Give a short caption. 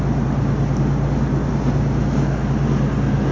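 River cruise boat's engine droning steadily while under way, with a constant rushing noise over it.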